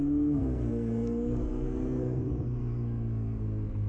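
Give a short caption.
Ferrari 488 Spider's twin-turbo V8 through a Capristo straight-pipe exhaust with mufflers and catalytic converters deleted.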